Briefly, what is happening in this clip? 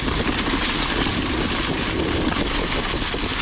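Mountain bike riding over a rough dirt trail: a continuous rumble and rattle of tyres and frame over the ground, with wind buffeting the helmet-camera microphone.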